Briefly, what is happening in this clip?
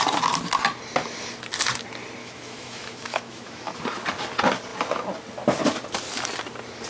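Foil wrappers of 2012 Panini Prestige football card packs crinkling and crackling as the packs are handled, lifted out of the box and stacked by hand, with irregular sharp clicks throughout.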